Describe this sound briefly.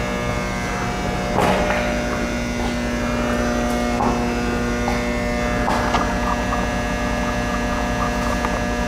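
Steady electrical hum made of several held tones at fixed pitches, with a few scattered light clicks and taps.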